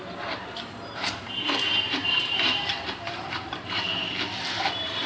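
Eating by hand: fingers mixing and squeezing rice with fish curry on a steel plate, with many small wet clicks and chewing. A thin high tone sounds twice in the background.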